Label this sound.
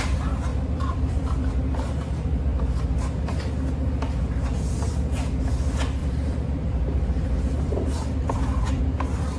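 plaster trowel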